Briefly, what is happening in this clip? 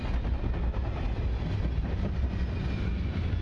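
Freight cars of a long mixed freight train rolling past close by: steel wheels on rail make a steady rumble and clatter, with a faint, thin, high wheel squeal at times.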